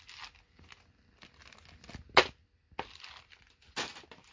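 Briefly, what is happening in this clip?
Plastic packaging of a Mini 4WD model kit crinkling and tearing as the parts are unpacked by hand.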